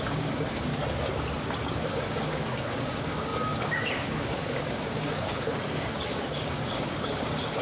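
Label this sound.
bird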